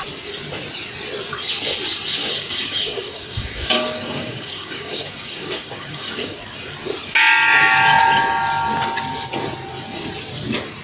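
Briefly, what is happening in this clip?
Small birds chirp briefly several times.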